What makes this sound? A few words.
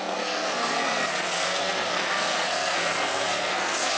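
race car engine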